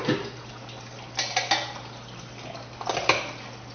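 Kitchen utensils clattering against cookware in three short bouts: at the start, about one and a half seconds in, and about three seconds in.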